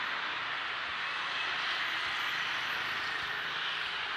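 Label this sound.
street traffic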